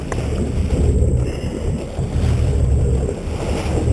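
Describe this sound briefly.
Fishing boat under way: a steady low rumble of the boat and wind buffeting the microphone, with water rushing along the hull. A single sharp click late on.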